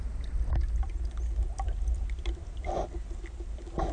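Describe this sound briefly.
Water lapping and gurgling around a camera held at the waterline against a kayak's hull, over a steady low rumble, with a few sharp knocks.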